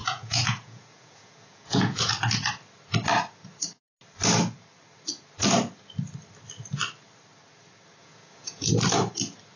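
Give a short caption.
Computer keyboard typing: runs of rapid keystrokes in bursts.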